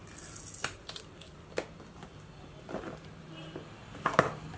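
Hands peeling the seal tab and working the lid of a cardboard smartphone box on a glass counter: scratchy paper rustles and a string of sharp taps and clicks, the loudest two near the end.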